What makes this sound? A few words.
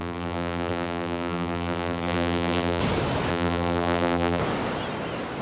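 waves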